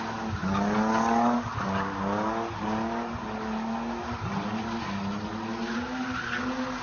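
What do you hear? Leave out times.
A car engine revving hard over and over, its pitch climbing and falling back repeatedly, with tires squealing and skidding under the car.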